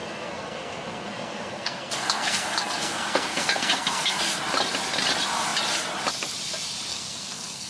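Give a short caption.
Food sizzling in a hot wok, with a metal wok ladle scraping and clinking against the pan.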